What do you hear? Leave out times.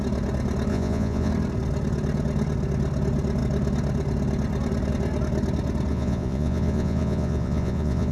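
Case 1000D crawler dozer's engine running steadily.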